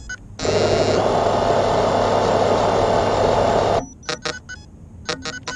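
FPV quadcopter's brushless motors driven at throttle while the quad lies crashed in the grass: a loud, steady buzzing noise with a low hum for about three and a half seconds that cuts off abruptly, followed by scattered clicks and knocks. Throttle on a downed quad with its motors obstructed is what the pilot blames for burning its ESCs.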